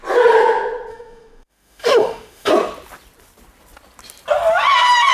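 Sea lions barking in a pool: one longer bark about half a second in, then two short barks. Near the end comes a longer, louder call with a wavering pitch, from a different animal.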